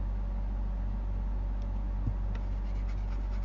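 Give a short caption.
A toothbrush scrubbing a wetted car blower-motor resistor module to clean it.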